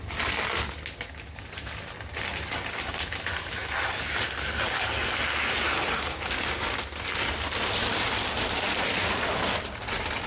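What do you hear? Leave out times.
Plastic masking film and masking tape being pulled and peeled off a freshly spray-painted car engine bay, crinkling and rustling irregularly with sharp crackles, over a low steady hum.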